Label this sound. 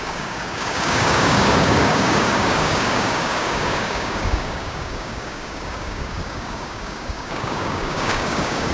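ocean waves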